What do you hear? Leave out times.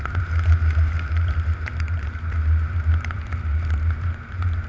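Snowmobile running steadily under way with a heavy low rumble.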